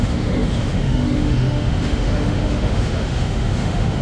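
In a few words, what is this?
vehicle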